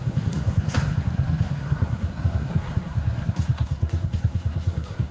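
An engine idling with a rapid, even low throb.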